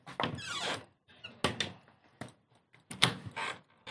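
A string of irregular short clicks, knocks and squeaks, with a brief squeaky glide near the start and short silences between them.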